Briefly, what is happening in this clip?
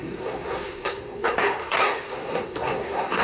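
Handling noise: a few sharp clicks and knocks.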